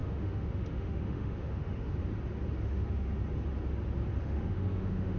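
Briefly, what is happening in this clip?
Steady low rumble of a car's engine and tyres on the road, heard from inside the cabin while driving.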